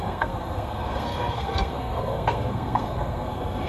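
A few faint, irregular ticks and clinks from the gun crew working the bore of a 4-pounder field gun with its searcher (worm) after firing, over a low, steady outdoor background.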